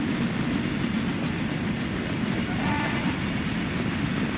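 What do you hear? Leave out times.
Long goods train of open steel wagons rolling past at speed: a steady rumble and clatter of wheels on the rails.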